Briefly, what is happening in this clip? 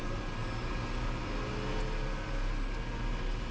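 Valtra N91 tractor's diesel engine running steadily under way, heard from inside the cab.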